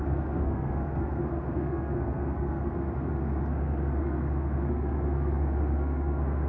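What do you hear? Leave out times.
Steady in-flight cabin noise of a Boeing 737-800: a rush of airflow over the fuselage with the low drone of its CFM56-7B engines.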